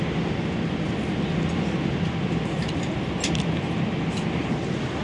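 Steady roar of an airliner cabin in flight, the engine and airflow noise with a low hum under it. A few faint light clicks about three and a half seconds in.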